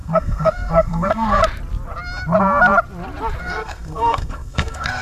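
A flock of Canada geese honking: many short, pitched calls, often overlapping, as the geese fly in.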